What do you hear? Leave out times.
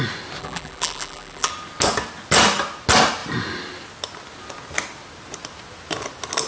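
Scattered light metallic clicks and ticks as hands work the drive chain onto a mini bike's rear sprocket.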